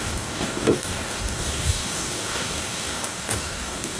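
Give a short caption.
Scattered small metallic clicks and scrapes of long-nose pliers gripping and working at a seized screw in a tailgate hinge.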